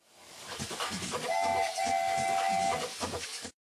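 Steam train chugging with a steady beat of about four strokes a second while its whistle sounds twice, a short blast then a longer one, fading in at the start and cutting off suddenly near the end.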